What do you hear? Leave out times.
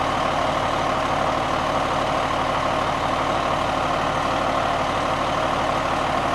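Fire engine's diesel engine idling steadily.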